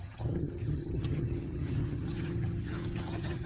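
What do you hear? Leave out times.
African elephant rumbling.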